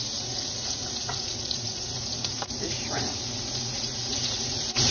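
Butter and olive oil sizzling in a hot cast-iron skillet as precooked shrimp are added, with a few light clicks. The sizzle turns louder near the end.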